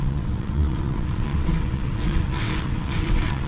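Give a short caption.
Ford TW20's six-cylinder diesel engine working steadily under load as it drives a Taarup forage harvester, with a steady whine from the harvester's rotor and the surging rush of chopped grass blown out through the spout.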